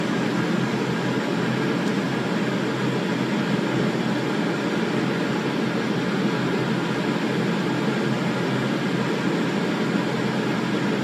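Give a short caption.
Steady background hiss with a faint hum, the same throughout, with no distinct sounds in it.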